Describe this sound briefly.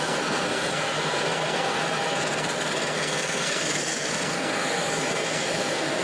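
Embraer 120 Brasilia twin turboprop taxiing, its Pratt & Whitney Canada PW118-series engines running at low power: a steady, loud propeller drone with a steady mid tone and a high turbine whine that drifts slowly in pitch.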